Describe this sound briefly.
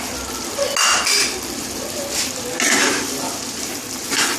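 A spatula scraping and knocking against a nonstick kadai as soaked sabudana is stirred into cooked moong dal and potatoes, with a low sizzle underneath.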